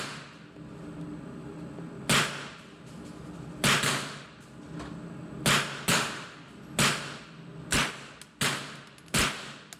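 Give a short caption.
Gunshots on an indoor range, about three dozen at irregular spacing, often several in quick succession, each with a short echo. A steady low hum sits underneath.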